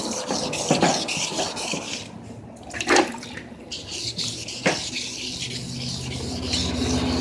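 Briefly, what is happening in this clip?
Wet sanding of a hazy, yellowed plastic headlight lens by hand with 1000-grit sandpaper: a steady side-to-side rubbing scrape.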